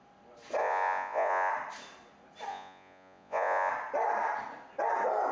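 Cocker spaniel barking in sharp bursts, about five loud barks and a couple of softer ones, often in quick pairs. The barking is excited, set off by the window blinds being moved.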